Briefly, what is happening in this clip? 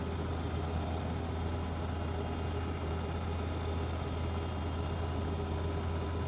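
Diesel engine of a Demag AC 615 all-terrain crane running steadily while the boom is luffed down.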